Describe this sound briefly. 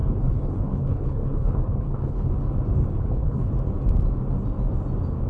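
Steady low rumble of a car driving at road speed, its engine and road noise heard from inside the cabin.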